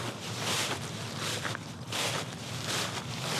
Innenstadt - St. Ulrich-Dom, Augsburg, Germany - Walking on leaves
walking on leaves